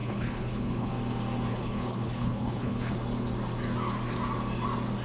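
Steady low hum with a wash of noise from a reef aquarium's running equipment, the circulation and return pumps moving water.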